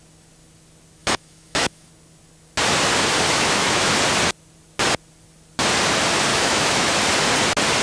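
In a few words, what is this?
static noise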